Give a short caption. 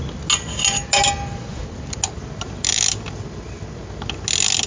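A hand ratchet clicking in about five short runs, spread through the clip, as the radiator hose clamps and fasteners on a motorcycle are tightened.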